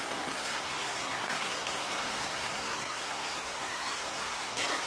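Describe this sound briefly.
Steady running water from a small homemade pulser pump, its supply flowing at about 30 litres a minute through a 40 mm waste pipe, with a few brief splashes.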